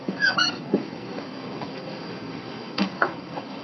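Dry-erase marker squeaking on a whiteboard, two short squeaks about half a second in, followed by a couple of faint clicks about three seconds in.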